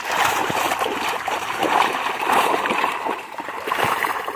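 Water rushing and splashing: a dense, steady wash with many small splashes in it, starting abruptly and cutting off just before the end.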